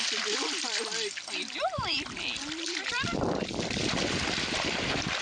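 Water splashing as a dog wades and swims through shallow lake water, louder in the second half. Voices talk during the first half.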